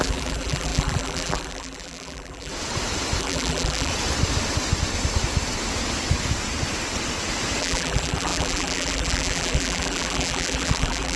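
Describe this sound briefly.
Small forest creek cascading over rocks.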